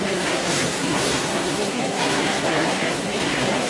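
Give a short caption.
Steady industrial din of a waste-sorting line: the conveyor belt and sorting machinery running, with frequent clicks and clatter of paper and packaging moving along the belt and being handled.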